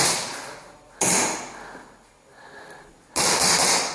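Airsoft gun shots echoing through a large stairwell hall: sharp cracks at the start and about a second in, then a quick string of several about three and a half seconds in, each trailing off in a long echo.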